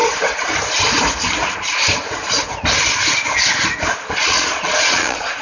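Inflated latex balloons rubbing against each other and against hands as they are pressed and twisted into a cluster, a faint, irregular scraping.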